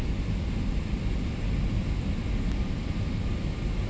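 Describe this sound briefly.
Steady low rumble of an airliner's passenger cabin in flight on approach to landing: engine and airflow noise.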